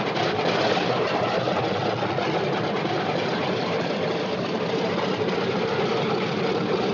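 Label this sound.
aircraft engine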